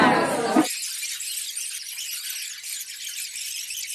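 A woman's voice for about the first second, then a steady high hiss with no low end that runs on after the voice cuts off.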